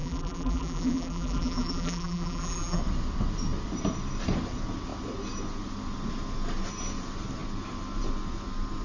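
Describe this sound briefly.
Running sound inside a JR 733-1000 series electric train as it slows for its stop: a steady rumble.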